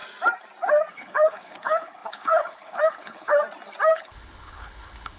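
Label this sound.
dog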